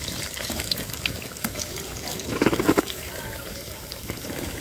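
Hot oil sizzling and crackling faintly in an iron kadhai with battered potato slices frying in it, with a brief louder handling sound a little past halfway.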